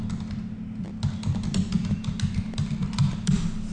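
Typing on a computer keyboard: a run of irregular key clicks, with one louder click near the end, over a steady low hum.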